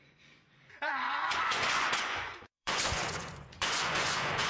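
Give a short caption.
Gunfire.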